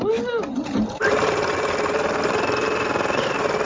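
Husqvarna Viking Topaz 40 embroidery machine: a few short whines that rise and fall in pitch as it shifts the hoop to a new spot. A little over a second in, it abruptly starts stitching at a steady, fast rate.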